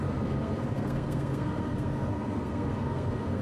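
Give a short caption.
Cummins ISL diesel engine of a 2011 Gillig Low Floor BRT city bus with an Allison B400R automatic transmission, running steadily as heard from on board.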